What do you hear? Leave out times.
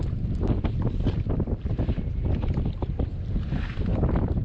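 Wind buffeting the camera microphone in a heavy, steady low rumble.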